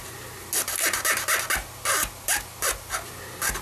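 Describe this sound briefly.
Cotton swab rubbing powdered graphite pigment onto a small model steel coil: faint, irregular scratchy strokes, a dozen or so spread through, over a low steady hum.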